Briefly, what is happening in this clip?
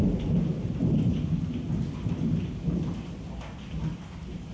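Steady rain.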